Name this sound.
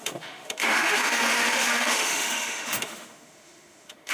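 truck engine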